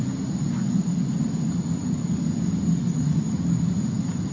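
Steady, loud, low droning rumble with no breaks, the kind of unexplained drone people record as a strange sound in the sky; a faint high steady whine runs above it.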